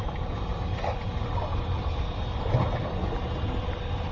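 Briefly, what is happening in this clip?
Steady low rumble with a constant hum aboard a small wooden fishing boat on open water; no distinct event stands out.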